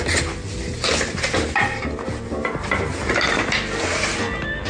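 Bamboo legs of a flat-pack plant stand clacking against each other and the cardboard box as they are lifted out, with the paper wrapping rustling. The sharp knocks come at irregular moments.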